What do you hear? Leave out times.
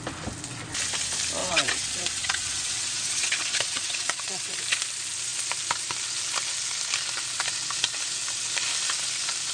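Scallops frying in a hot non-stick pan.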